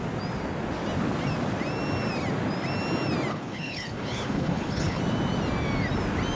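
Seabirds calling again and again over the steady rush of the open sea; each call is short and high, rising and falling, with a quick cluster of calls around the middle.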